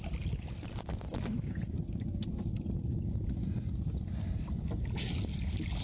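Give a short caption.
Wind rumbling steadily on the microphone, with a few light clicks and knocks as hands handle prawns and net on the wooden boat.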